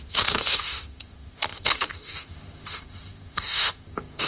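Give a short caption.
Pinking shears snipping through a thin mesh strip in short, separate cuts, with light paper rustling between them.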